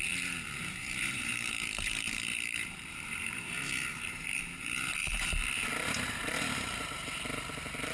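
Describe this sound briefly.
Dirt bike engine heard from a helmet-mounted camera while riding, its pitch rising and falling with the throttle, with frequent knocks and thumps over the bumpy track.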